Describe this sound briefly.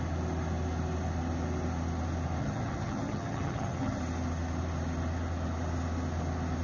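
Caterpillar E120B excavator's diesel engine running steadily as the machine works, with a few steady tones above it that shift in pitch now and then as the boom and swing move.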